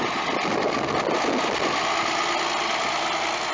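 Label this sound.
tractor engine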